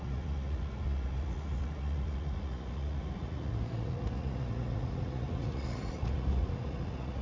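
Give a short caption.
Steady low rumble of a moving motor vehicle.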